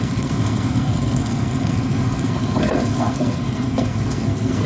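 Roti cooking on a hot griddle with a steady sizzle over a low, even hum. A sharp tap comes about three seconds in and a lighter one about a second later.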